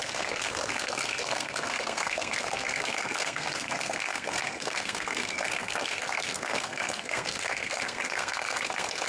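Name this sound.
applause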